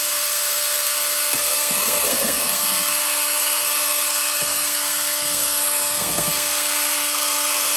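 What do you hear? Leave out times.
Electric drill spinning a paddle mixer in a metal can of catalyzed primer, during the five-minute mix after the catalyst is added.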